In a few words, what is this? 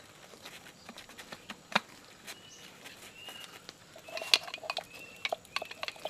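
food mixing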